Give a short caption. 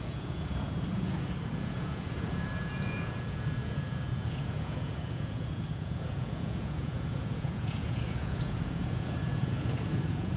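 Steady low rumble of street traffic, with a vehicle engine running close by.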